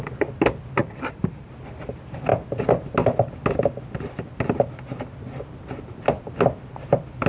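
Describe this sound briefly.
Irregular clicks and knocks of a screwdriver and hands on the plastic air-intake housing as its screws are driven back in.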